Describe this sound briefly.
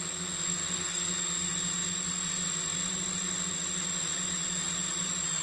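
Multirotor drone's brushless motors and propellers running steadily in a hover, heard up close from a camera mounted on the frame: a loud, even propeller hum with a steady high whine over it.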